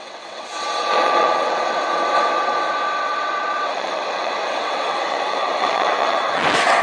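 Shortwave static hissing from a Venturer 2959-2 multiband radio's speaker, with a steady numbers-station tone that begins about half a second in and holds for about three seconds. Near the end a sudden loud crackle, then short whistles that step down in pitch.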